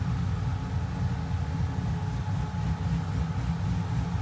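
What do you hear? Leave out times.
A pickup's 416 V8 running steadily at idle.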